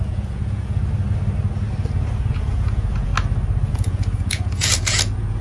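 Plastic clicks and knocks as the cover of a Zenoah BK2650 brushcutter engine is handled and worked with a screwdriver, growing busier in the second half, over a steady low rumble.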